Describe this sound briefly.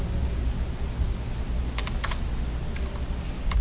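Sparse clicks from the computer's input devices, about nine in all and mostly in pairs.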